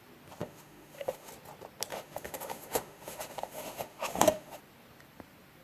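Hands handling a card box and lifting a plastic wristband out of its card insert: scattered light clicks, taps and scrapes of card and plastic, busiest in the second half, with the loudest knock about two thirds of the way in.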